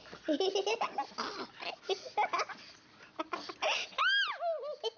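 Laughter and giggling, with a high squeal that rises and falls about four seconds in.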